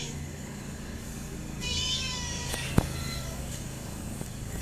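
A small kitten mewing in short, high-pitched, wavering calls, about two seconds in and again near the end. A single sharp tap sounds about three seconds in.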